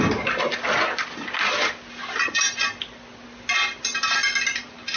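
Bicycle spokes clinking and rattling against each other and the hub as a set of spokes is slid through the hub flange while lacing a wheel, in a series of separate metallic clinks.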